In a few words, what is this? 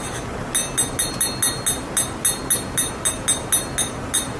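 ultrasonic probe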